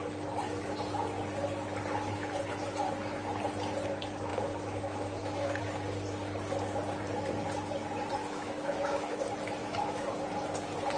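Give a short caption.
Wet slime squelching, crackling and dripping as hands squeeze, knead and stretch it over a glass dish, over a steady background hum.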